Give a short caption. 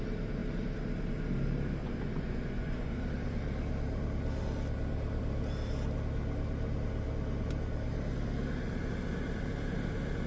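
Peugeot 407's 2.2-litre 16-valve EW12J4 four-cylinder petrol engine, fuelled with E85, idling steadily at about 1,000 rpm while warming up after a cold start, heard from inside the cabin as a low, even hum.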